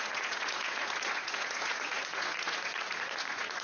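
Audience applauding: many hands clapping at once, at an even level.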